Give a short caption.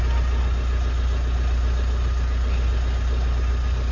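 A steady low engine hum, like a vehicle idling, with a few faint clicks over it.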